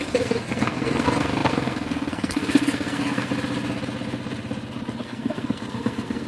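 A small engine running steadily, faint, a low hum with rapid pulsing.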